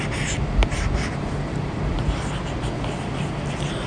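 A stylus tip tapping and scratching faintly on a tablet's glass screen in short, irregular strokes as words are handwritten.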